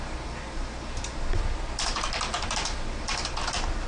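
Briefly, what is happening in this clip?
Computer keyboard being typed on in quick bursts of key clicks, with short pauses between the bursts.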